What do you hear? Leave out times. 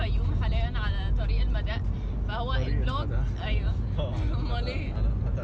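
Steady low rumble of a car on the move, heard from inside the cabin, under people's voices.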